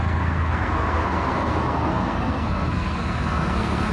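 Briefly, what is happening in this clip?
City road traffic.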